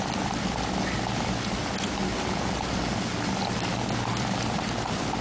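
Four-month-old Siamese kitten purring steadily while comfort-sucking on a finger as it settles for sleep, with soft irregular clicks from its mouth every half second or so.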